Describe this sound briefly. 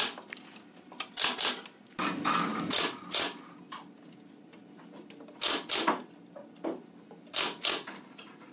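Pneumatic brad nailer firing nails into pine bench slats: sharp, irregular shots, some in quick pairs, over a low steady hum.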